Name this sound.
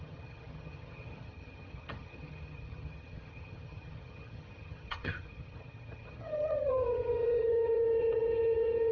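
dog howl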